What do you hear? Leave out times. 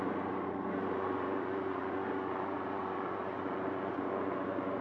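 Electric porcelain tile cutting machine running, its motor and water-cooled blade giving a steady hum of several tones over a grinding noise. The sound grows gradually louder as the blade cuts into the tile at a 45-degree angle.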